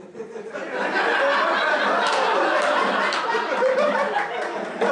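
Audience laughing, swelling about a second in and holding.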